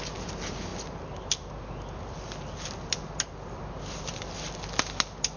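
Footsteps and dead twigs snapping in woodland leaf litter: a handful of short sharp cracks, several close together about four and a half seconds in, over a steady background hiss.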